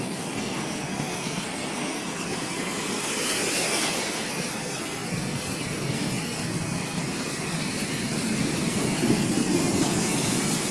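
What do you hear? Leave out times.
Storm-surge waves breaking and seawater rushing over flooded shore ground in a continuous wash of surf, driven by a cyclone.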